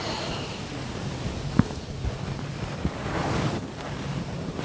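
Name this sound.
breathing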